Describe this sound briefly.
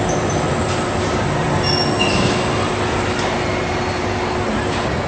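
Car body-shop assembly line with KUKA industrial robot arms working, a steady mechanical din.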